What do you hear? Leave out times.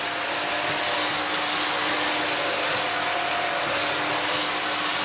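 Shark DuoClean upright vacuum cleaner running on a hard tiled floor, picking up spilled dry debris, a loud steady motor noise with a humming whine.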